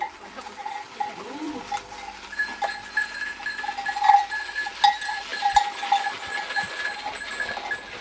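A livestock bell clinking over and over at an uneven pace, as from a bell on a goat's or cow's collar as the animal moves, with a faint animal call about one and a half seconds in.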